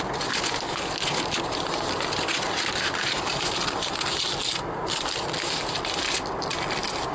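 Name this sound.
paper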